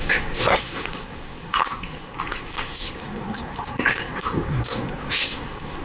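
Corgi biting and chewing a frosted dog cupcake, close up: scattered sharp mouth clicks and crunchy bites at irregular intervals.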